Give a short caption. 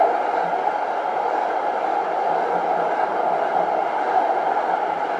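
Munich Type P tram in motion, heard from inside the car: a steady running noise of the tram travelling along its track, even in level with no sudden knocks.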